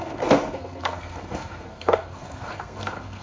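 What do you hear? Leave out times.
Hands kneading and squeezing wet, marinated pieces of food in a plastic basin, with irregular wet squelches and squishes.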